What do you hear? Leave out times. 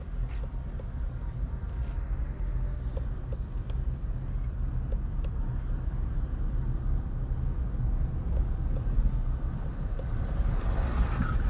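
Car driving slowly on a rough rural road, heard from inside the cabin: a steady low rumble of engine and tyres.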